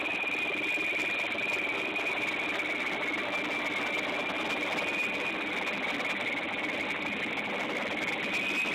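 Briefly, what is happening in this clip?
Sikorsky S-64 Skycrane twin-turbine heavy-lift helicopter flying in low overhead: a steady high turbine whine over the dense rotor and engine noise, growing louder as it comes nearer.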